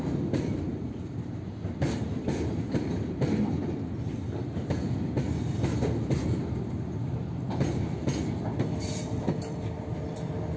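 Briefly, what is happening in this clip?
Freight train of oil tank wagons rolling past, with rapid irregular clicks of wheels over rail joints and two short wheel squeals.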